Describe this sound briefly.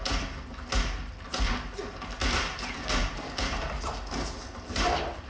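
War-film soundtrack played through a small 3D-printed 5.1 speaker system with a Tang Band 6.5-inch paper-cone subwoofer, heard in the room: repeated sharp gunshots and deep bass thuds.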